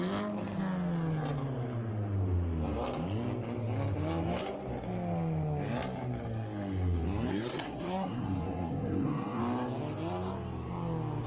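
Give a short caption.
Volkswagen Golf R hatchbacks (Mk7 and Mk6) fitted with Armytrix valvetronic exhausts, their turbocharged 2.0-litre four-cylinder engines revved again and again while standing still.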